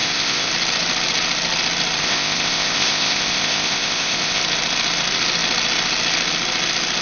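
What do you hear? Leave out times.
Industrial yokofuri (swing-needle) embroidery machine running steadily at speed, its needle stitching without pause.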